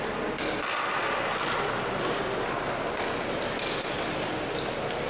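Diabolo juggling: scattered light clicks and taps as the handsticks are let go and caught in suicide tricks, with a brief louder swish of the string about a second in.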